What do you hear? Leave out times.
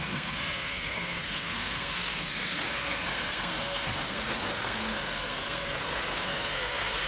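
Hornby OO gauge Thomas the Tank Engine model locomotive running laps of the track with its wagons: a steady whirring hiss of its small electric motor and wheels on the rails.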